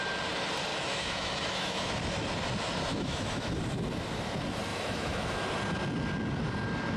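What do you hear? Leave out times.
Embraer E195 airliner's twin turbofan jet engines running at low power on the ground, a steady rushing drone.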